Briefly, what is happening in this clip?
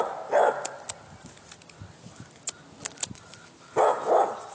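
An animal calling repeatedly: about a dozen short, loud calls, several in quick pairs.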